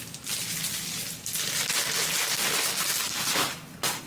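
Rustling and crinkling of clothes and their packaging being handled as a shirt is put aside and the next one taken out, busier from about one and a half seconds in.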